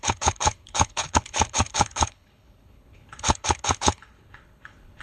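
Airsoft gun firing rapid single shots, about five a second, in strings: a long run of about ten shots, a pause, a short run of four about three seconds in, then quiet until the next run at the very end.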